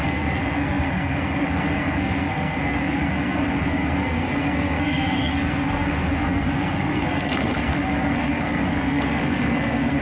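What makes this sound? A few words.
car interior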